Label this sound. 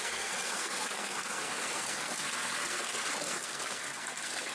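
water pouring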